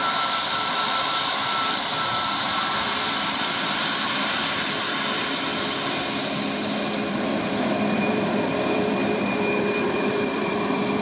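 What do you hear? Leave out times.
Boeing 737 MAX 8's CFM LEAP-1B jet engines running at taxi power: a steady whine with several held tones.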